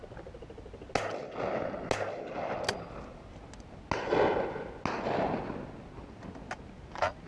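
Shotguns firing at flying game birds: two loud shots about a second apart, then another pair about two seconds later. A few fainter, more distant shots come in between and afterwards.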